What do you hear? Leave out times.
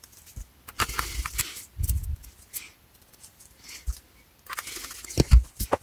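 Small screwdriver and handling sounds while screws are driven into a lens's metal bayonet mount: scattered light clicks and brief scrapes and rustles, sped up to triple speed.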